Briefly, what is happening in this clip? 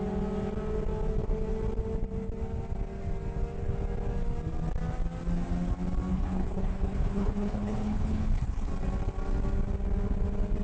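Datsun 2000 roadster's 2.0-litre four-cylinder race engine running hard, heard from its open cockpit.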